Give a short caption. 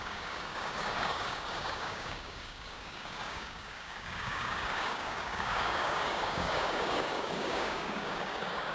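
Wind buffeting the microphone over the hiss and scrape of skis carving on packed snow.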